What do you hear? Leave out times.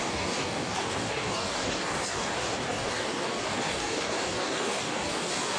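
A long string of railway tank cars of a CP freight train rolling steadily past, wheels clacking and rumbling on the rails with a little wheel squeal.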